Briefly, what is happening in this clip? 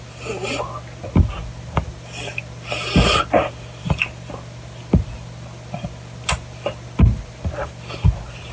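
Hands working in sign language: scattered sharp taps, slaps and brushing of hands against each other and the body, with breathy puffs and mouth sounds, over a steady low hum.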